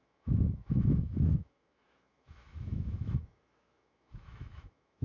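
Breath puffed straight onto an Arcano ARC-MICAM electret condenser shotgun microphone fitted with its standard foam windscreen, picked up as low rumbling wind-noise bursts. It is a wind-noise test of the foam. There are several short puffs, with a longer one about two and a half seconds in.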